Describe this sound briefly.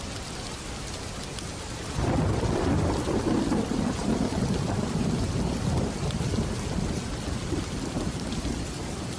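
Steady rain with thunder.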